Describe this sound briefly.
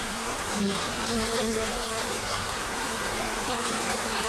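Many honey bees buzzing in a steady hum.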